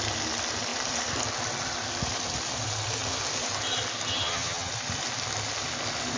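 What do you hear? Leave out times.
Spiced potato-and-tomato masala with small fish in it sizzling and bubbling steadily in a karahi on the stove.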